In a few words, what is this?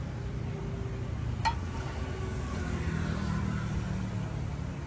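traffic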